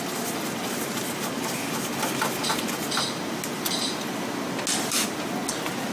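Scattered small clicks and light metallic ticks of screws and a screwdriver being worked on the metal drum-unit flange of a copier, the sharpest a little after four and a half seconds in, over a steady faint background hiss.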